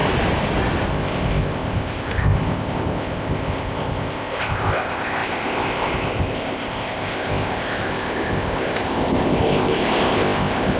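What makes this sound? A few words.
ocean waves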